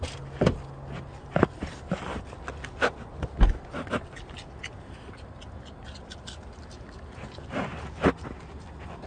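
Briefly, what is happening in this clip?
Footsteps with scattered short knocks, clicks and scrapes on grass and leaf litter.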